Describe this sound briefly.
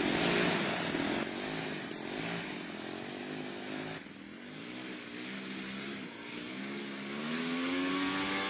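Engine of a large radio-controlled L-19 Bird Dog scale model airplane.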